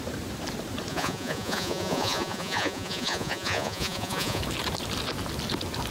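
English setter chewing raw carrot, faint irregular crunches.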